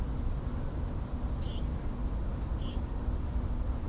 Prta del Bosque, Bosques del Refugio, León, Gto., Mexico - En el camino del Cerro Gordo.
On the way to Cerro Gordo.
Some birds, very distant traffic, some flies or mosquitoes, some other animals, a closer vehicle, and the footsteps of someone who passed by on the path made of stones are heard.
I made this recording on september 13th, 2022, at 10:23 a.m.
I used a Tascam DR-05X with its built-in microphones and a Tascam WS-11 windshield.
Original Recording:
Type: Stereo
Se escuchan algunos pájaros, tráfico muy lejano, algunas moscas o zancudos, algunos otros animales, algún vehículo más cercano y los pasos de alguien que pasó cerca por el camino empedrado.
Esta grabación la hice el 13 de septiembre 2022 a las 10:23 horas.